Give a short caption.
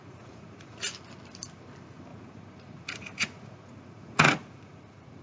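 Plastic Lego bricks clicking and rattling as a built model is handled, in scattered small clicks.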